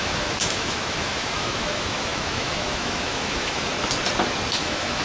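Light clicks of fingers pressing stick-on pearls onto a wax pillar candle: one sharp click about half a second in, then a few small clicks near the end, over a faint steady hiss.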